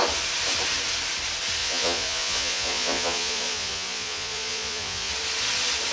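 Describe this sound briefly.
Diced chicken and potato cubes sizzling in a hot wok as they stir-fry and the potatoes take on light browning. A ladle scrapes through the food and knocks against the wok now and then.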